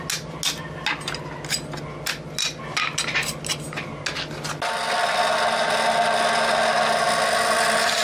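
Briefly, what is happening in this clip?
Loose wooden slats knocking and clacking against each other and a tile floor as they are handled and laid out: many sharp wooden knocks.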